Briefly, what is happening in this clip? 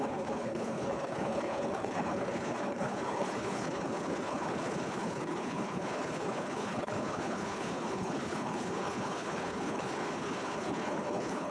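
Tram in motion, heard from inside the car: steady rolling noise under an electric traction motor whine that rises slowly in pitch as the tram gathers speed.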